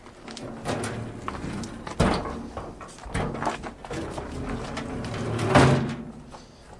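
A heavy rusted metal door moved by hand, giving a run of knocks and scrapes, the loudest a longer heavy scrape about six seconds in.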